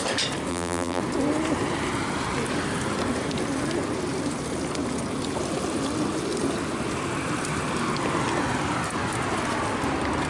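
Many racing pigeons cooing together inside the compartments of a pigeon transport truck, a dense overlapping chorus with scattered sharp clicks.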